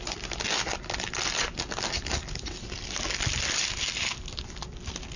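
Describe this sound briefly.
Foil wrappers of Panini Revolution basketball card packs crinkling in irregular bursts as the packs are handled and opened by hand.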